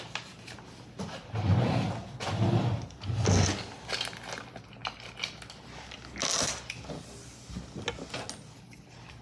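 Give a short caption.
Handling noises at a desk: a plastic snack packet rustling and crinkling, with scattered sharp clicks and knocks.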